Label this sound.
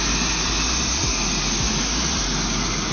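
spray gun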